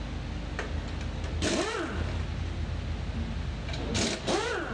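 Two short bursts from a hand-held pneumatic wrench, each about half a second long, its motor pitch rising and falling over a hiss of air, as bolts are worked loose on a Chrysler 5.7-litre engine being torn down. A steady low hum runs beneath.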